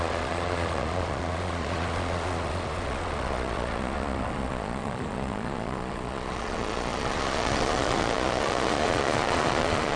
Imowzod, Ponso no Tao - Aircraft flying through
Aircraft flying through, Traffic Sound
Zoom H2n MS +XY